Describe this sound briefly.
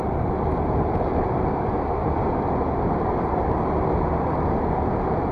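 Steady rush of wind and engine hum from a motor scooter being ridden through city traffic at a constant speed.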